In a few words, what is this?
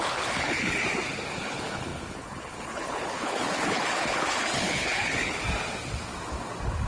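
waves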